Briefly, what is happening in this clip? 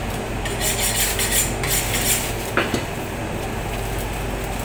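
Butcher's knife scraping and cutting through raw pork while taking out the bones, in a few scraping strokes.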